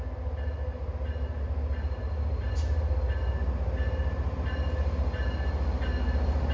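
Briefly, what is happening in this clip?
MBTA MPI HSP46 diesel locomotive hauling a commuter train into the station: a deep engine rumble that grows louder as it draws up and passes, with a quick, even high ringing.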